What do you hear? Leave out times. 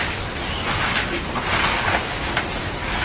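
Dung and straw being scooped by gloved hands from a barn floor into a woven basket.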